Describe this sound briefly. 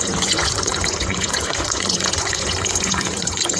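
Water poured from a kettle over long twisted braids, trickling and splashing off the braid ends into a plastic bucket.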